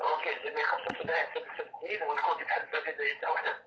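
A voice talking over a phone line, the person at the other end of the call replying, thin and tinny with no low end.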